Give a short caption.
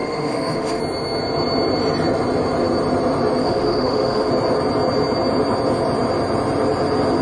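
Candy front-loading washing machine running with its drum spinning.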